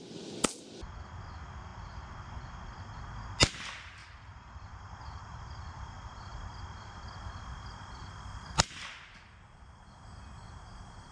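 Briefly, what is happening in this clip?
Ruger 10/22 semi-automatic .22 rimfire rifle firing single shots, each a sharp crack with a short echo.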